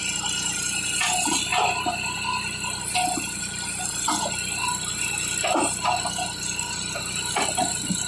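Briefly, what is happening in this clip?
John Deere 5310 diesel tractor running steadily while it powers a tractor-mounted backhoe digging in sand, with a steady hydraulic whine. Sharp clanks and knocks from the boom and bucket come several times as the arm moves and the bucket digs.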